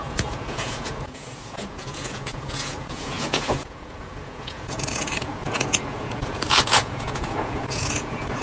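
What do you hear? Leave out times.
Scissors snipping through a pleated non-woven disposable face mask.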